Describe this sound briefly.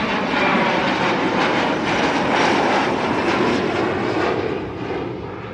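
An airplane flying past.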